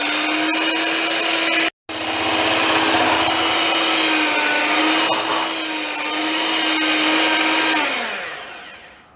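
Electric hand mixer running, its beaters whipping heavy cream in a glass bowl: a steady motor whine with a brief gap about one and a half seconds in, then it drops in pitch and dies away near the end.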